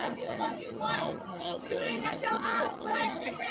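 Several people talking over one another in a crowded room: party chatter, with voices close by.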